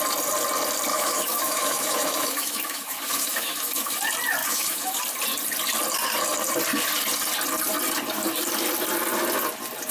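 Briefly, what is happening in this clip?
Kitchen tap running into a sink as dishes are washed by hand, with a few sharp knocks and clinks of a plate and a steel pot being handled.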